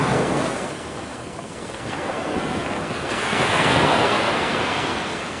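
Ocean surf: a rushing wash of waves that swells, eases off, then surges again to its loudest about three and a half seconds in before fading.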